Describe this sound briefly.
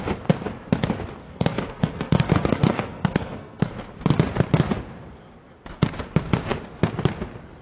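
Aerial firework shells bursting in a professional display.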